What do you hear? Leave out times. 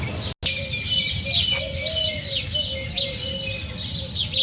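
Small songbirds chirping in the surrounding trees.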